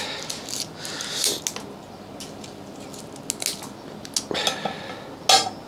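Small scissors snipping through phalaenopsis orchid roots: several sharp snips, the loudest near the end, with dry rustling of the root mass as it is handled in between. The roots are being cut away because they have rotted.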